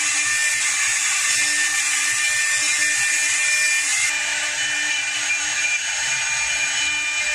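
CNC wood lathe with a router spindle cutting a square wooden blank: a steady motor whine over the hiss of the cutting.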